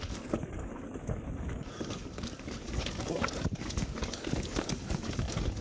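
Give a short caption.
Mountain bike riding fast down a loose dirt and rock trail: tyres crunching over the ground with many small knocks and rattles from the bike as it bounces, over a steady low rumble.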